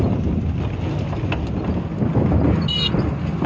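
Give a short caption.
An MSRTC Ashok Leyland ordinary bus running along the road, heard from inside: a steady diesel engine hum with road and window noise, and voices mixed in.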